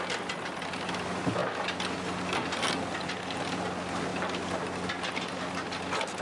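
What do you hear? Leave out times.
Clay roof tiles clinking and clattering as they are handled and stacked, irregular knocks throughout.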